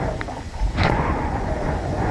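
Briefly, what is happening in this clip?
Wind rushing over the microphone of a Flip MinoHD camcorder rigged to a flying stunt kite.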